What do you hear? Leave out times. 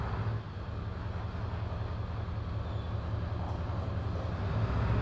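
1997 Ford F-350's 7.3 L Powerstroke turbo-diesel V8 running as the truck is backed slowly into a shop bay.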